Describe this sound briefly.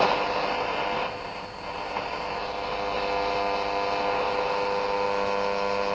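AM radio tuned between medium-wave stations.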